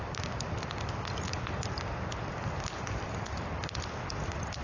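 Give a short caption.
Wood campfire crackling, with frequent irregular sharp pops and snaps over a steady background rush.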